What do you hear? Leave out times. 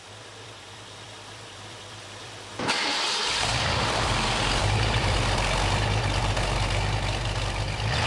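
The 1966 Ford Mustang's 302 Windsor small-block V8 runs through its dual exhaust and is blipped through several revs.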